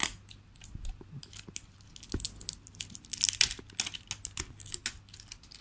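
Crinkly wrapping of an L.O.L. Surprise toy capsule crackling and tearing as it is peeled off by hand: a run of irregular crackles and clicks, thickest about three seconds in.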